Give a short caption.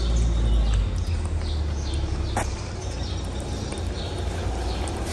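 A cat eating wet cat food from a plastic tray close to the microphone: a run of small wet chewing and smacking clicks, over a steady low rumble.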